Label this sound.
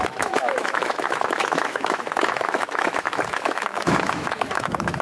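applause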